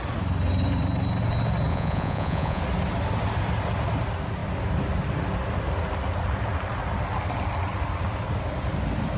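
City street traffic: a steady rumble of cars and buses going by, with no one speaking.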